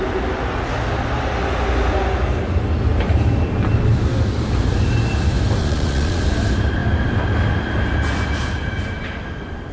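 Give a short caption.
Metro train rumbling loudly in the station.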